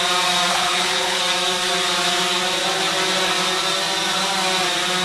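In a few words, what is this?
drone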